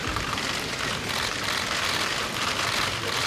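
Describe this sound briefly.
Many press camera shutters clicking rapidly and overlapping, a dense irregular clatter, as photographers shoot a posed group photo.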